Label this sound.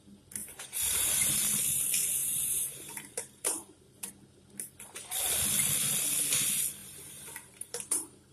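sewing machine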